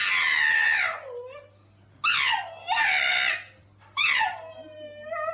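Pug dog screaming as it is handled: three long wails, each sliding down in pitch, with short pauses between.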